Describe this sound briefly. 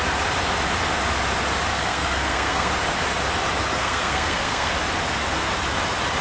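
Diesel railcar pulling into the platform.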